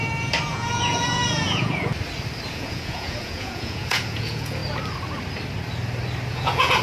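A single sharp knock about three and a half seconds in as the steel knife blade meets the top of a wooden post. Before it, an animal call rises and bends for about two seconds, and near the end there are short clucking calls.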